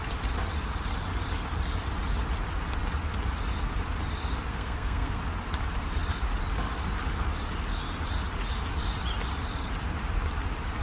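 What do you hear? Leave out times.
Forest ambience: a steady hiss over a low rumble.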